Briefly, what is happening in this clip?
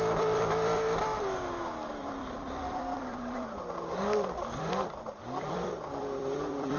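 Rock racing buggy's engine, heard from inside the cockpit, revving up and falling back over and over as the throttle is worked, with sharp knocks and rattles of the chassis here and there.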